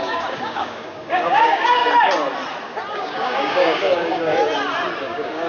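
Several voices of football players and spectators talking and calling out over one another, with a louder call about one and a half seconds in.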